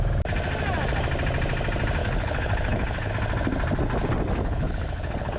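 A small fishing boat's engine running steadily, with men talking over it now and then. The sound drops out briefly about half a second in.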